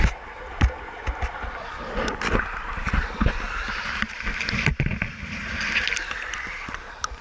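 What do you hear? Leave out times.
Handling noise from a camera covered by clothing: fabric rubbing and rustling over the microphone, with irregular sharp knocks and bumps.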